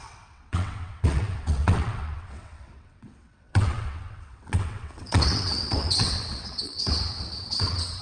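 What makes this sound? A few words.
basketball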